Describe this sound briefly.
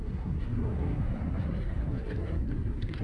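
Steady wind rumble on the camera's microphone while riding a mountain bike fast down a dirt trail, mixed with tyre noise on loose dirt and a few light clicks and rattles.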